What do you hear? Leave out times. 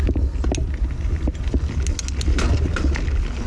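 A mountain bike riding a dirt and gravel trail: wind buffeting the onboard camera's microphone as a heavy, uneven rumble, with tyres crunching over the ground and the bike rattling and knocking over bumps.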